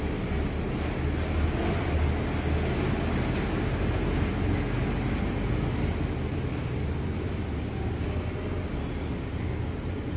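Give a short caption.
Steady low rumbling noise with a faint hum, without distinct events.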